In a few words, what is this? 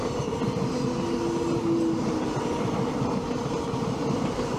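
train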